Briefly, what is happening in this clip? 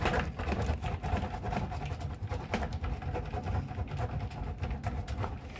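Parmesan being grated on a six-sided stainless-steel box grater: fast, repeated rasping strokes of cheese against the metal.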